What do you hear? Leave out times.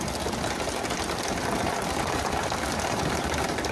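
Tuna fishing boat's engine running steadily under a constant hiss of water spray and splashing, with low rumbles that swell now and then.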